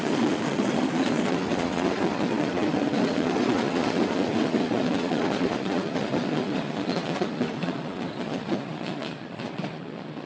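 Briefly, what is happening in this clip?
MBTA Red Line subway train passing close by.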